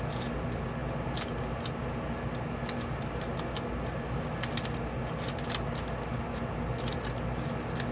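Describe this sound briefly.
Small scissors snipping through a thin aluminium-foil shell, with the foil crinkling as it is cut and handled. The snips come as scattered, irregular small clicks over a low steady hum.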